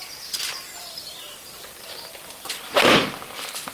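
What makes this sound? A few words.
golf club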